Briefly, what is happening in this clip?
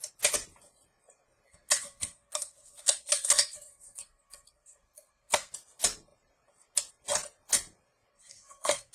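X-Acto knife blade cutting around a thin aluminium soda can, the metal giving irregular sharp clicks and crackles in small clusters with short pauses between.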